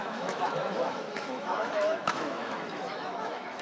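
Indistinct chatter of many voices filling a large indoor sports hall, with a few sharp knocks; the loudest comes about two and a quarter seconds in.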